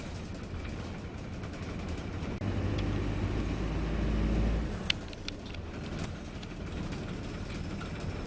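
Cabin sound of an Optare Versa single-deck bus on the move: a steady drone of engine and road. Its diesel engine grows louder for about two seconds with a faint rising whine as it accelerates, then drops back suddenly, followed by a short sharp click.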